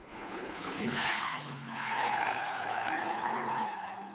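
Porsche Panamera driven hard on a race track: the engine revs up about half a second in, then the tyres squeal through a corner for about two seconds before the sound fades.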